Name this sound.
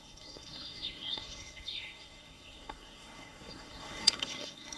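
crossing bell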